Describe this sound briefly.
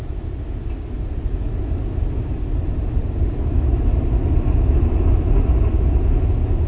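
Falcon 9 rocket's nine first-stage Merlin engines during ascent.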